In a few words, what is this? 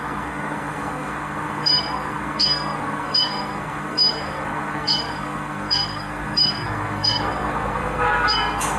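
electric fireplace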